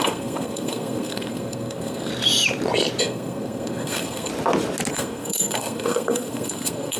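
Light metallic clinks and taps of a wrench and cast-iron gearbox parts being handled, most of them bunched about four and a half to five and a half seconds in, with a short falling squeak about two and a half seconds in. The sound cuts off abruptly just before the end.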